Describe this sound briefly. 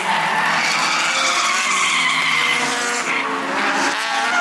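Several drift cars on track at once, their engines revving up and down in overlapping, constantly changing pitches while the tyres skid through sustained slides.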